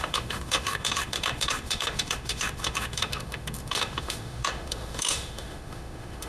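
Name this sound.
hose clamp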